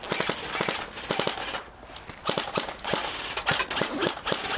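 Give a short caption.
Airsoft electric rifles firing in short bursts and single shots: sharp clicking snaps in quick runs, broken by brief pauses.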